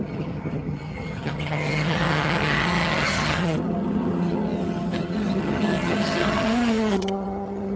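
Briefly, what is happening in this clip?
Rally cars driven hard at speed, one after another: engines revving with the note jumping in steps at gear changes, and bursts of tyre and road noise.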